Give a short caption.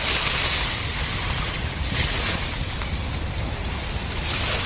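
Small waves washing up a sandy beach.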